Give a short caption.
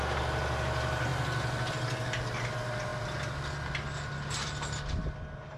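Massey Ferguson tractor engine running steadily as heard inside the cab.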